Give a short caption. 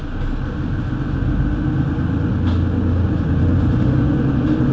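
Mercedes-Benz Citaro city bus engine running.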